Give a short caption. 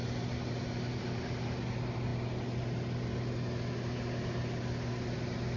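Light aircraft's engine and propeller drone heard from inside the cabin in level cruise: a steady low hum with a deep fixed tone, unchanging in pitch or loudness.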